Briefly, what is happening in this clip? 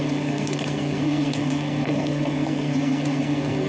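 Metal engine parts clinking and knocking as a piston and connecting rod are driven up out of a Land Rover 300Tdi cylinder block.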